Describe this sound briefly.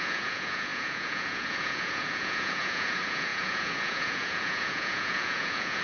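Steady rushing wind and road noise from a vehicle driving along at a constant speed, with no engine note standing out.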